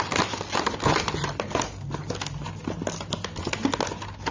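Plastic packaging crinkling and rustling while a cardboard product box is handled and turned over, with scattered small clicks and taps, busiest in the first couple of seconds and sparser after.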